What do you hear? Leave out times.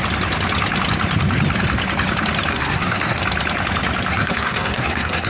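Engines of small wooden fishing boats running with a steady, rapid putter.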